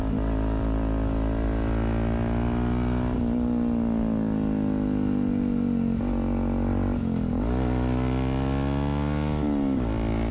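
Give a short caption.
Yamaha WR125 supermoto's single-cylinder four-stroke engine through an aftermarket exhaust, ridden at road speed. Its pitch rises under acceleration and falls back several times, between stretches of steady cruising.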